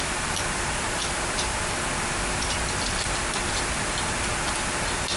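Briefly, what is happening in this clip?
Light, irregular plastic clicks and ticks from a small Transformers Power Core Combiners Bombshock figure's joints and parts being turned and snapped into place by hand.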